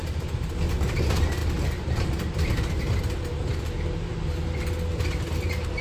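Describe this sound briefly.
Inside a moving Alexander Dennis Enviro400H hybrid double-decker bus: a steady low rumble from the drivetrain and road.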